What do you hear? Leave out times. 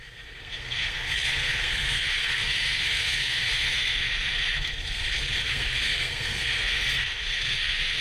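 Skis or board edges scraping and hissing over firm groomed snow at speed, with wind buffeting the camera microphone.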